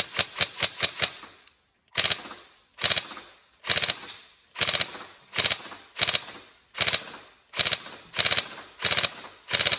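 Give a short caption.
Upgraded Tokyo Marui 416 NGRS airsoft electric rifle firing. A quick string of about a dozen shots comes first.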